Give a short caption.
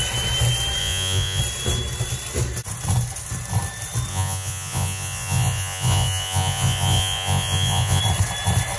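Electric miniature turbofan engine model starting up.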